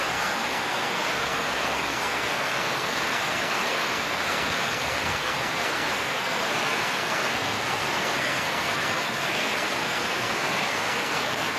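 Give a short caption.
Steady rain hiss.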